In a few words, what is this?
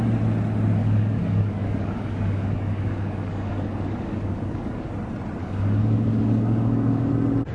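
engine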